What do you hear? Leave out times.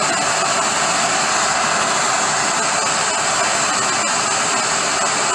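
Handheld gas torch burning with a steady rushing hiss, its flame heating a rusted nut on a transmission case to expand it and free it.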